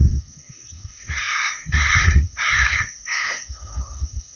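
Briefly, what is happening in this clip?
A bird calling repeatedly.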